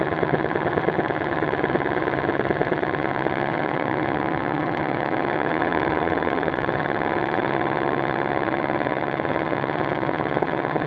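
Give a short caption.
Sewing machine doing hand-guided embroidery with gold metallic thread, running fast and steady with a rapid needle rhythm.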